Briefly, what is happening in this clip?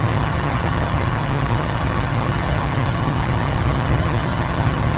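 International DT530E inline-six diesel engine idling steadily.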